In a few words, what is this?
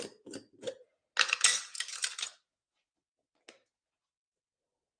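measuring spoons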